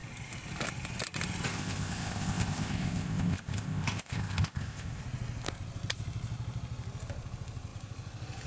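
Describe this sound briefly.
An engine running steadily throughout.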